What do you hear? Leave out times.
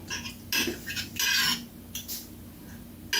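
Metal spoon clinking and scraping against a ceramic plate while scooping up fish and broth.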